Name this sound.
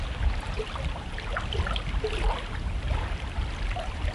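wind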